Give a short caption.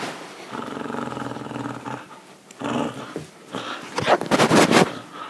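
Kerry Blue Terrier growling in play while tugging on a toy.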